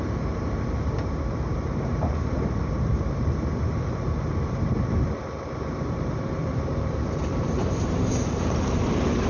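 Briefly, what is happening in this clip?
Caterpillar crawler bulldozer's diesel engine running steadily.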